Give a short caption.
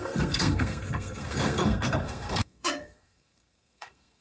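A mini tubing cutter turned around copper pipe, making an intermittent scraping with small clicks and knocks of metal on metal as the pipe and fittings are handled.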